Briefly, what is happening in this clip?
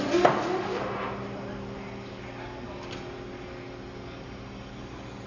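Ferry's engines running with a steady drone of several low tones.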